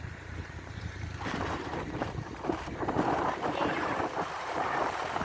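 Riding noise from a motorbike: wind buffeting the microphone over a low engine rumble, the rushing growing louder about a second in.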